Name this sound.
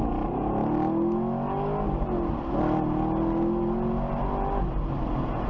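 car engine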